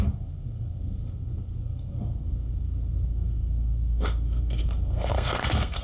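Pages of a picture book being handled and turned: a single knock just after the start, then paper rustling and crinkling near the end, over a low steady hum.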